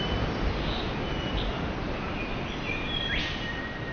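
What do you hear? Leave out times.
Birds chirping in short high notes and quick sweeping calls over a steady outdoor hiss. The chirps come in clusters.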